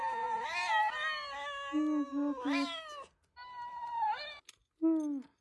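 An agitated cat meows and yowls in a run of drawn-out calls. A mimicking talking dancing-cactus plush toy answers them, replaying the calls at a higher pitch. The calls stop about five and a half seconds in.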